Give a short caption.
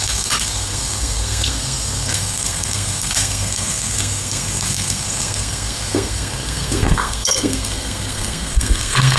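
Meat skewers and patties sizzling faintly on an electric tabletop grill, a steady hiss under a low hum. A few light clicks and knocks come through it.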